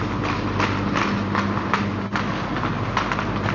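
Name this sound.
footsteps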